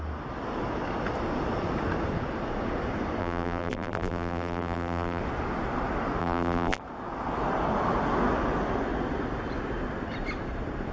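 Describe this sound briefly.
Boeing 737-300's CFM56-3 turbofan engines running at takeoff thrust during the takeoff roll, a steady rushing jet noise. The level drops suddenly and builds up again several times.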